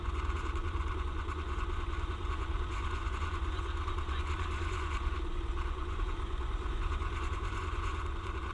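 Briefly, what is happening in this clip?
Cessna 172M's four-cylinder Lycoming engine running steadily at low taxi power, heard from inside the cockpit.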